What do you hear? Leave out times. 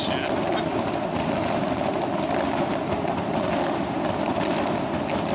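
A fireworks display going off continuously: a dense crackle and din at a steady loudness, with indistinct crowd voices mixed in.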